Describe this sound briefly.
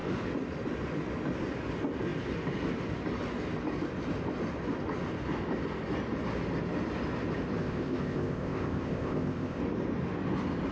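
Freight train passing at speed: boxcars and tank cars of a CN manifest train rolling by, a steady loud rumble of steel wheels on rail.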